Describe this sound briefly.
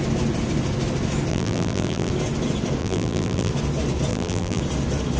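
Seed-cleaning machine running: sieve screens and conveyors giving a steady hum with a fast, even rattle, as safflower seed pours down the chute and over the screens.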